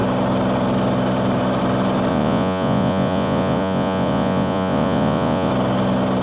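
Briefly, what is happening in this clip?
Cirrus SR22's six-cylinder piston engine and propeller, heard from inside the cabin in flight: a loud, steady drone that holds one even pitch throughout.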